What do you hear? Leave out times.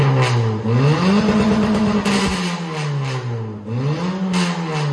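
Perodua Bezza's exhaust through an aftermarket A Performance cat-back system with its remote-controlled valve open, the engine revved again and again, the note rising and falling.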